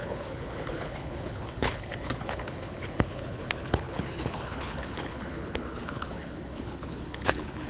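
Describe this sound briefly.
Large-scale garden railway train rolling past on brass track.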